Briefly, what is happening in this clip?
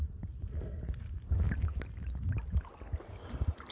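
Water noise on a snorkelling camera: a low, muffled underwater rumble.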